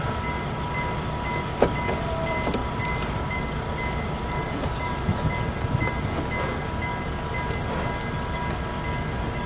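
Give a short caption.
Level crossing warning bell ringing on and on in a fast repeating pattern, over the low rumble of a train rolling slowly through the crossing.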